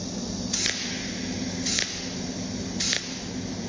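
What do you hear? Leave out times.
Cold welding machine firing pulse after pulse through its tungsten electrode, laying overlapping weld dots.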